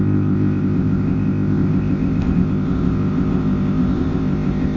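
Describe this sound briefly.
Airbus A330 turbofan engines and airflow heard inside the cabin during the climb after takeoff: a steady loud drone with a strong low hum and several constant higher tones.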